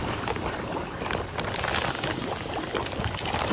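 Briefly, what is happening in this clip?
Granular pool salt (pure dried vacuum salt) pouring out of a sack into pool water.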